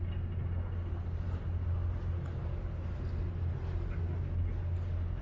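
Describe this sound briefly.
Vaporetto water bus's diesel engine running steadily underway, a low drone with hiss from wind and water over it.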